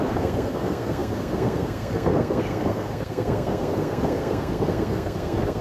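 Wind buffeting a phone's microphone over open water, a steady rushing rumble, with the wash of water beneath it.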